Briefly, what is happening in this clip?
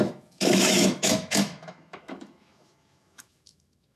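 Cordless drill driving screws back into a mower's plastic housing.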